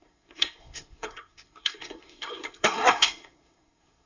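Scattered clicks and light knocks of a motherboard being handled and lifted off a metal case tray, with a brief burst of rattling and scraping a little before the three-second mark.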